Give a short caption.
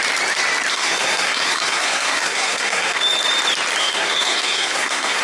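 Large concert audience applauding steadily, a dense patter of many hands clapping.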